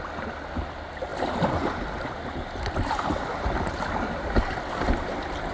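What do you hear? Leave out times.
Fast river water rushing and splashing around an inflatable kayak, with frequent short splashes and knocks against the hull and a low wind rumble on the microphone.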